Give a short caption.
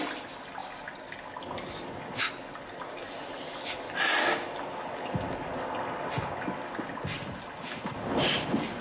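Scattered, irregular faint clicks and small knocks over a low, steady room ambience.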